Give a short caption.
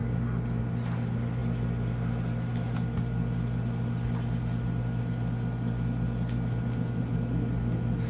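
Steady low mechanical hum, with a few soft rustles as the glossy pages of a softcover book are turned by hand.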